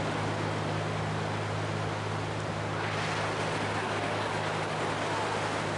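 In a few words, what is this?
ocean waves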